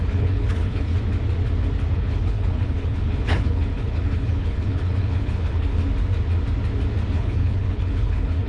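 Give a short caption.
EU07 electric locomotive running light, heard from its cab.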